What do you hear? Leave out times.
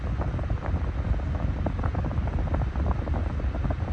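Massey 9-inch high-velocity desk fan running steadily, its airflow hitting the microphone as a low, fluttering wind rumble.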